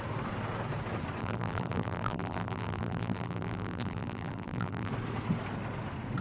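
Four-wheel-drive truck running slowly over a rough, washed-out dirt track: a steady low engine and tyre rumble with a few sharp clicks and knocks scattered through it.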